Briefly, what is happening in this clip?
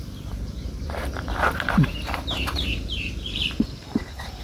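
Irregular knocks and clicks.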